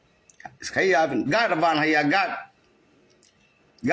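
A man's voice saying one phrase of about two seconds, with a few faint clicks just before it.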